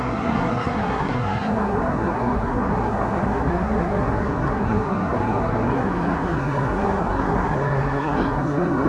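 Steady city road traffic noise, with a vehicle engine hum that rises slowly in pitch from about five and a half seconds in.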